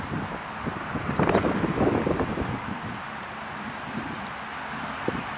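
Wind buffeting a handheld camera's microphone outdoors: a steady hiss with irregular low rumbling gusts, strongest about one and a half seconds in.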